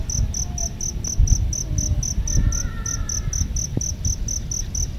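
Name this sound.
insect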